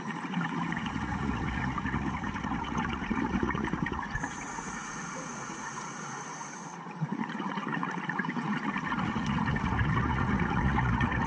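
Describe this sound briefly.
Scuba diver breathing through a regulator, heard underwater through a camera housing: a short high hiss on each inhale.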